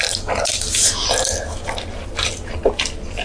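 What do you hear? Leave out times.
A man biting and chewing fried chicken sandwiches and biscuits, with frequent crunching and irregular crackly mouth noises.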